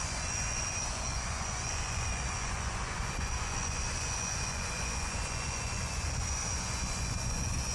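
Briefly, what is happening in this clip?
Electric multirotor drone on a MultiWii flight controller, its motors and propellers whining steadily in flight with a slightly wavering pitch, over a steady low rumble.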